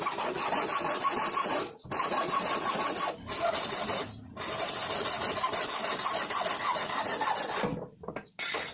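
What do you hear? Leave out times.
Hacksaw cutting through a polycarbonate 5-gallon water bottle just below its neck: quick back-and-forth rasping strokes, broken by a few short pauses.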